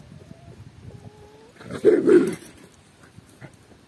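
A Kangal shepherd dog barks once, a short, deep bark about two seconds in that lasts about half a second. A few faint, thin whine-like tones come just before it.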